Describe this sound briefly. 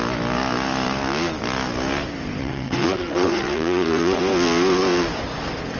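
Motocross dirt bike engine heard from the rider's helmet, revving up and down repeatedly as it is ridden hard around the track, with rough wind noise over it.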